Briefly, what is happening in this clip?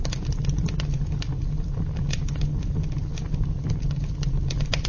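Large open fire burning.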